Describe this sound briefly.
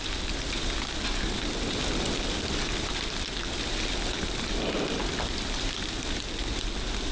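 Freezing rain from an ice storm pattering steadily, a dense hiss of many small ticks.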